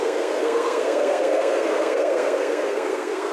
210523 1598 FR Blizzard
Blizzard !
This audio comes from a recording I made during a very windy day at Cap de la Chèvre (Brittany, France), to which I applied a hard low-cut filter to make it sound similarly as blizzard would.
Hope you like it !
howling, gust, strong, Alaska, blowing, soundscape, France, atmosphere, north-pole, Antarctic, south-pole, high-mountain, typhoon, rain, sand, storm, ambience, arctic, hurricane, Siberia, blizzard, field-recording, wind, howl, windy, snow, cyclone, ice, Brittany, Iceland